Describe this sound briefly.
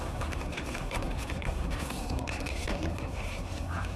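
Irregular small clicks and taps of a Samsung Galaxy A72 and its SIM eject pin being handled while the edges are felt for the SIM tray, over a steady low hum.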